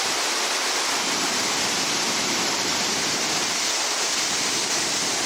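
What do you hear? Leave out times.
Steady, loud rush of whitewater pouring through a river rapid.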